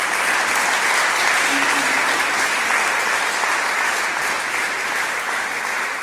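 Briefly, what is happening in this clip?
Audience applause.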